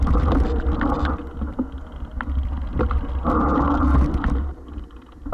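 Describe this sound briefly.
Mountain bike being ridden over a rough, rutted dirt trail. A constant low rumble of wind and trail noise sits on the camera's microphone, with frequent sharp rattles and knocks as the bike and camera jolt over bumps.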